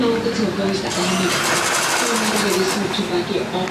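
Sewing machine stitching in a short run of about two seconds, starting about a second in, with fast, even needle strokes.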